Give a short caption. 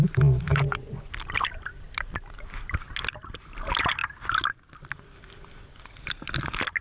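Water sloshing and gurgling around a camera held underwater while snorkeling.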